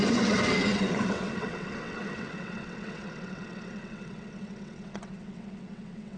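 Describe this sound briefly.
A long grain train's hopper wagons rolling past at a level crossing, with high-pitched wheel squeal and a regular clickety-clack of the wheels.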